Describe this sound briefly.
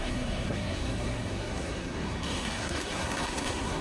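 Car tyre rolling over plastic toy eggs and crushing them.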